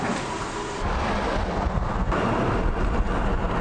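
Minivan driving: its engine runs as it pulls away, then the engine and road rumble get louder from about a second in and stay steady.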